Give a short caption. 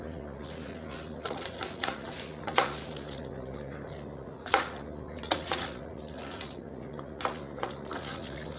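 Close-up eating sounds of rice and dalma eaten by hand: chewing with frequent short wet clicks and smacks, and fingers squishing rice on a steel plate, over a steady low hum.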